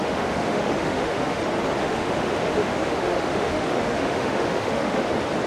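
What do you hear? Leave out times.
Steady rushing of flowing river water, an even hiss with no breaks.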